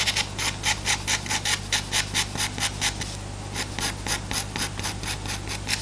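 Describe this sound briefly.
Pastel pencil stroking lightly over Pastelmat paper in quick, evenly repeated short strokes, with a couple of brief pauses.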